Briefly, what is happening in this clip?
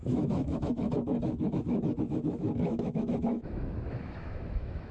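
A bar of surf wax rubbed in quick strokes over a surfboard's deck.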